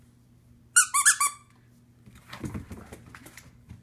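A squeaky panda dog toy squeaked three times in quick succession, followed by a puppy's claws pattering on a hardwood floor as it runs off.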